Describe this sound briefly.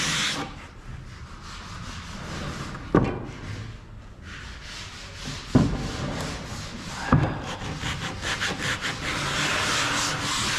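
Wooden cabinet doors being sanded by hand with sandpaper in quick back-and-forth strokes, smoothing them for lacquer paint.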